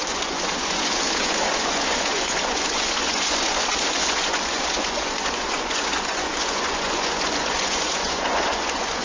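Steady rain falling, a dense pattering hiss with fine ticks of drops on the bivvy and ground.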